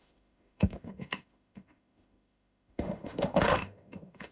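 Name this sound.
hand tools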